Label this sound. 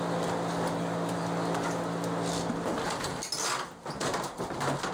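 demolition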